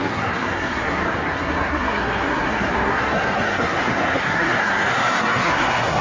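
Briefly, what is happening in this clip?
A train passing, its wheels clattering on the rails, over a steady rumble of traffic.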